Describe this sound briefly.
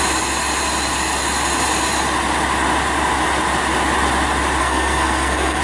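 KiHa 47 diesel railcar pulling into the platform and coming to a stop with its diesel engine running. High-pitched wheel and brake squeal comes and goes as it slows.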